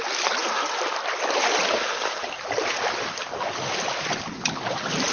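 Shallow stream water running and rippling, a steady soft rushing hiss with a few faint splashes or ticks.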